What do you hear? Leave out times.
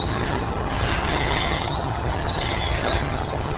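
Small birds chirping in short, repeated, rising-and-falling calls over a steady low rumble.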